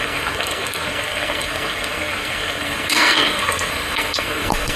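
Khaja pastries deep-frying in refined oil in a kadai, a steady sizzle. About three seconds in, a utensil scrapes through the oil, and near the end it gives a couple of sharp knocks against the pan.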